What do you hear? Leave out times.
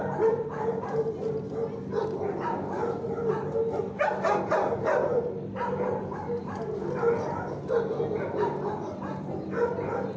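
Many shelter dogs barking and yipping at once in a kennel block, a continuous overlapping din that swells in several louder surges, over a steady low hum.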